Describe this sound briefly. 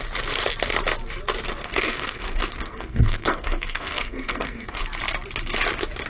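Silver foil wrapper of a 2020 Bowman Draft trading-card pack crinkling and tearing as it is opened by hand.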